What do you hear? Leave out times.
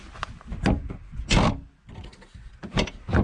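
Rear liftgate handle and latch of a 2000 Jeep Cherokee XJ being worked again and again: a series of about six sharp clicks and clunks.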